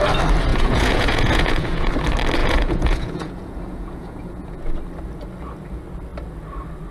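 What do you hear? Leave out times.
Steady road and wind noise inside a car moving on a highway, picked up by a dashcam.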